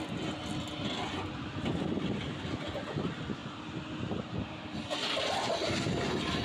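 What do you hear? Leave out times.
JCB crawler excavator's diesel engine running under load while its steel tracks clank, rattle and squeal as it crawls down off a low-bed trailer.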